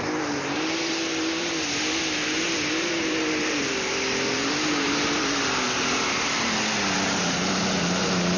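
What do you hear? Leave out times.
A Ford super stock pulling tractor's turbocharged engine at full throttle on a pull.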